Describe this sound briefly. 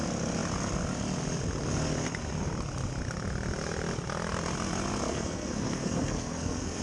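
Yamaha dirt bike engine running hard under the rider, its revs rising and falling as it is ridden along a trail.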